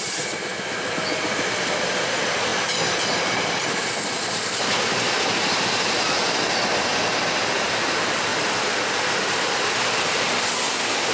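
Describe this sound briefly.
SEPTA Regional Rail electric multiple-unit train running alongside the platform.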